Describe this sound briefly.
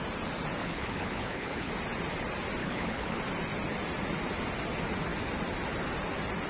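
Large waterfall crashing down a rock face onto a debris-strewn road.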